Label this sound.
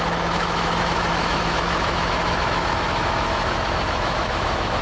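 truck engine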